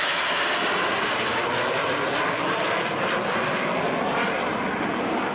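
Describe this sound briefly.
Two F/A-18 Hornet fighter jets climbing away overhead, their twin General Electric F404 turbofans making loud, steady jet noise with the lead jet in afterburner.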